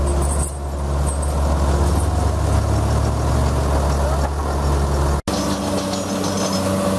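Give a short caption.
Tracked vibratory cable plow running with a steady mechanical drone while it pulls a duct into the ground.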